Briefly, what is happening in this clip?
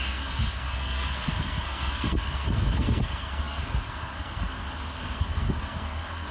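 Freight train's container flat wagons rolling past: a steady low rumble with clattering knocks from the wheels and bogies on the rails.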